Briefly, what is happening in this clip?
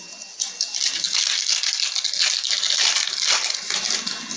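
Foil wrapper of a trading card pack being torn open and crinkled.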